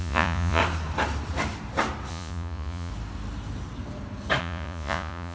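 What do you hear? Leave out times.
Short rasping strokes in irregular groups as a fresh cast stone repair patch is wetted and smoothed by hand.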